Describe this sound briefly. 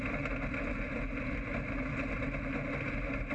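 Dirt-track stock car engine running under power, heard loud and steady through a camera mounted on the car.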